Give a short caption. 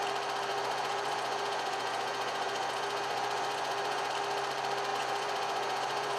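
Film projector running.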